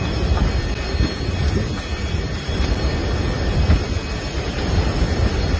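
Steady rushing roar of wind and fire, with low rumbling gusts buffeting the microphone.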